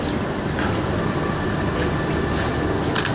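Steady low room rumble with a few sharp camera-shutter clicks: one about half a second in and two in quick succession near the end.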